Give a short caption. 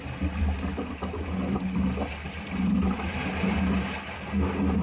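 Small outrigger boat's engine running at low revs, a steady low hum that swells and fades, with water sloshing around the hull.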